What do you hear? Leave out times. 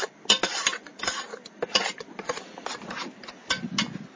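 A metal spoon or utensil stirring and scraping against cookware.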